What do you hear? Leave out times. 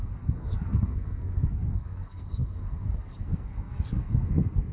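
Wind buffeting the microphone: an irregular, gusting low rumble.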